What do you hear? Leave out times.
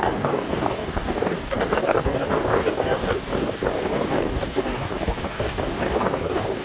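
Strong wind buffeting the microphone over the rushing and splashing of choppy water against the hull of a Hartley TS 18 sailboat under sail, in surges that rise and fall.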